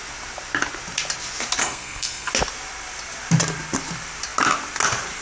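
Plastic clicks and knocks as a clear lid and a top piece are fitted onto a small blender jar: a string of irregular taps, loudest about four and a half and five seconds in.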